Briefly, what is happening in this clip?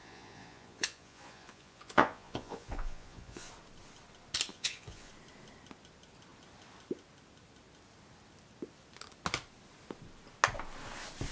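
Puffing on a tobacco pipe while lighting it with a lighter: scattered small lip pops and clicks at irregular intervals.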